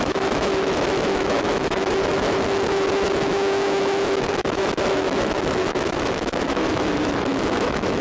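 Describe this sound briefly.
Onboard sound of a soap box cart careering down a road.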